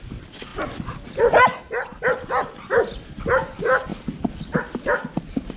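A dog barking over and over in quick runs of short barks, which stop about four and a half seconds in. Under them are the light clip-clop of a horse's hooves walking on a dirt track.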